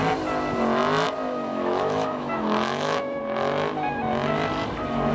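Car engines revving, the pitch rising and falling again and again.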